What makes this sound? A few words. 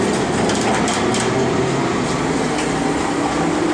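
tram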